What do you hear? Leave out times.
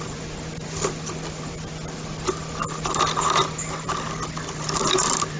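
Time-lapsed, sped-up sound from a microphone at a black stork's stick nest.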